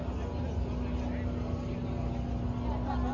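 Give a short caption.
A steady engine drone with a constant hum, unchanging in pitch, over faint crowd voices.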